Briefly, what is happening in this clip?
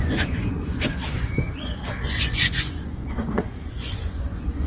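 Hands handling a car throttle body against a plastic intake manifold: light knocks, clicks and handling noises.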